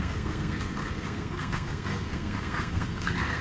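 Pastel pencil scratching faintly across pastel paper in a run of short, soft strokes, laying light grey into a dark area of the drawing.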